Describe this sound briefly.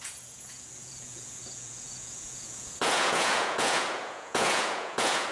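Semi-automatic fire from a DPMS Oracle AR-15 in 5.56/.223.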